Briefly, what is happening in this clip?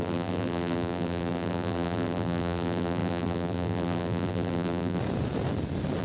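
Hand-held plasma cutting torch cutting through a metal plate. After a few short bursts and knocks.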